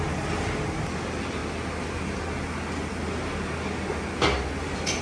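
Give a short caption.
Plastic recycling factory machinery running steadily with a low hum and a dense rumbling noise. A few sharp knocks cut through it.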